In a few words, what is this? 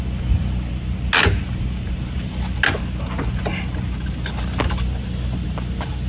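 bike rack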